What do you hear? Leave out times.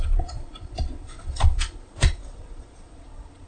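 Foil-wrapped trading card packs and cards being handled at a table: irregular light clicks, taps and soft knocks.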